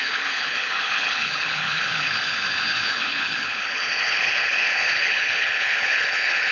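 HO-scale model locomotive running on the layout, a steady whirring hiss that grows louder about three and a half seconds in as a model diesel approaches.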